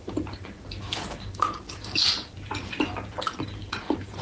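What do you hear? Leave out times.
Close-up eating of ripe mango: irregular wet smacking and chewing as the flesh is bitten off the skin.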